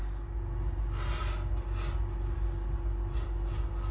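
Handling noise: short rustles and rubs as the camera is moved and a steel rule is set against a steel car wing panel, over a steady low hum.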